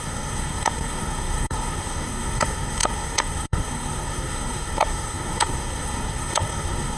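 Computer mouse button clicking: seven sharp, single clicks at uneven spacing, three of them in quick succession a few seconds in, over a faint steady hiss.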